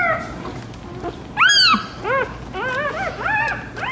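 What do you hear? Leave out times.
Day-old puppy crying and squealing as it is handled.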